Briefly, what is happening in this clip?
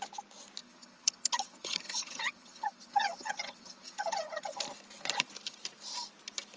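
Album contents handled by hand on a desk: irregular rustling and crinkling of paper and plastic sleeves, small taps and clicks, and photobook pages being turned, with a couple of sharper clicks.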